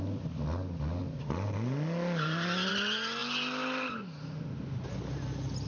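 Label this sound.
car engine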